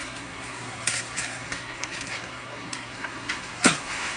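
Small handling clicks on a workbench: a few faint taps and one sharp click about three and a half seconds in, over a steady background hum.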